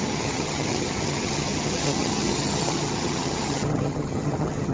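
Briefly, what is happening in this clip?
Ocean surf breaking and washing over the shallows, with wind buffeting the microphone.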